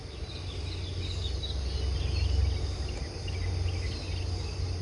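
Outdoor rural ambience: faint, scattered short chirps from small birds or insects over a steady low rumble.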